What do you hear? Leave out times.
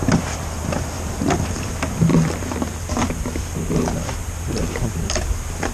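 Footsteps on the wooden planks of a footbridge.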